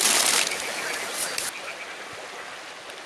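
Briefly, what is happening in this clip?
A plastic snack packet crinkling as its contents are shaken out over a salad bowl, in a run of crackles and rustles.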